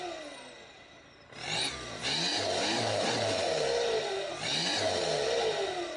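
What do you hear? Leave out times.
VW Passat B6 1.9 TDI diesel with a straight-pipe exhaust (de-catted, no silencers), blipped through a series of quick free revs. Each rev rises and falls sharply.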